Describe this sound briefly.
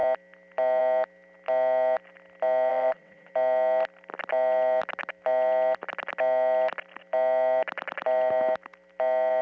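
Busy signal on a line into a Bell System 701 PBX, the talkable kind, pulsing on and off in a steady rapid rhythm over a constant low hum.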